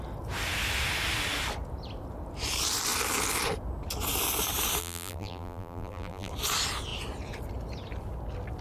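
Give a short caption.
A person slurping ramyeon noodles in several long, noisy pulls.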